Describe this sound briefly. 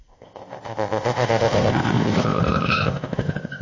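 Harley-Davidson motorcycle recording pitched up and chopped by a fast amplitude modulation into a rapid, even pulsing: a sci-fi spaceship pass.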